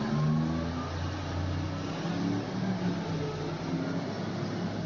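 Diesel engine of a large mining haul dump truck running loudly as the truck drives close past, its engine note shifting up and down a little.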